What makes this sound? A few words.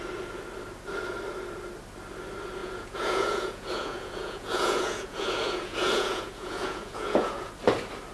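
breathing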